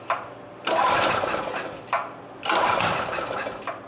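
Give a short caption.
Generac portable generator's small single-cylinder engine being pull-started on choke after years of storage and a carburetor cleaning. Four pulls that don't keep it running.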